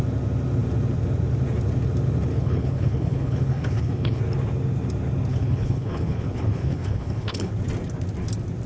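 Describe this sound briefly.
Steady low engine and road drone of a moving vehicle heard from inside, with small clicks and rattles now and then.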